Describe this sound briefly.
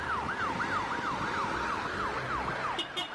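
Ambulance siren sounding a fast yelp.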